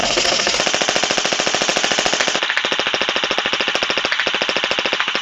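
Anstoy AKM-47 electric gel blaster firing on full auto, a fast, even rattle of shots that lasts about five and a half seconds and then stops sharply.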